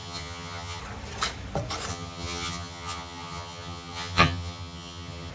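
Wooden spoon stirring and scraping thick mango puree in a pan, with a few light knocks of the spoon against the pan, the loudest about two-thirds of the way through.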